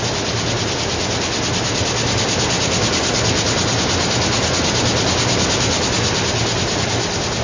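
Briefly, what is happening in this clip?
Picanol OMNIplus air-jet weaving loom with a Stäubli CX1000 jacquard running at production speed: a steady, rapid, even clatter of the beat-up and shedding with a constant hiss of air.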